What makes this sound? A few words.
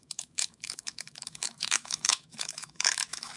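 foil wrapper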